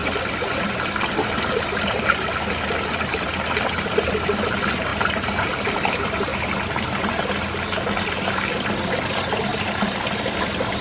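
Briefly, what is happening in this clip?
Flowing water trickling steadily.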